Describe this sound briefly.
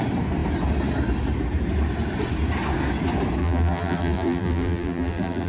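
Freight cars of a manifest train rolling past at close range: a steady rumble of steel wheels on rail with a clickety-clack and scattered sharp clicks as the trucks cross rail joints.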